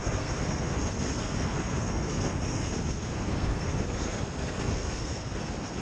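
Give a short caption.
Wind rushing steadily over an action camera's microphone, with the hiss of skis gliding fast over wind-packed snow.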